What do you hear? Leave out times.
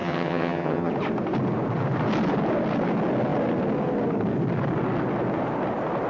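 World War I battle soundtrack.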